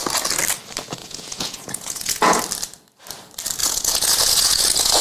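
Cardboard hobby box of trading cards being torn open, then the clear plastic film on a card pack crinkling as it is peeled off, steadily from about four seconds in.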